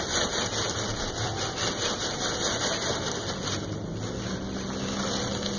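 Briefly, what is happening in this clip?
Malted grain pouring from a plastic bag into a stainless steel brewing pot: a steady dense rattle of many small grains falling.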